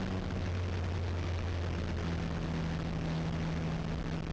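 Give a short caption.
Onboard sound of a Yamaha FZR1000's inline-four engine at racing speed, under heavy wind rush.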